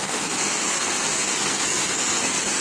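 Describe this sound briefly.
Spring water gushing out of a rock opening and churning into a pool, a loud, steady rush of whitewater.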